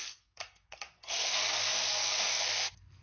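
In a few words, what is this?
electric ratchet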